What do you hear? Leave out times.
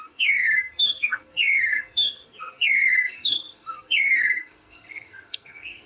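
Young wild white-rumped shama (murai batu) giving its taunting 'ejekan' call, used to provoke a rival bird.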